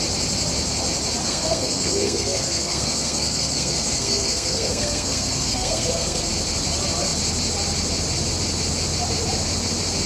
Rosières, Frankrijk - cricets ardeche
a lazy summer day